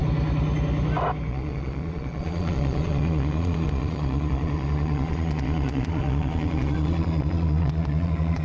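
Fishing boat's engine running steadily at a constant low drone.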